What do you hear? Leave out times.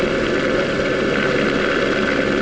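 Steady engine drone with a thin, constant high whine above it, unchanging in pitch and level throughout.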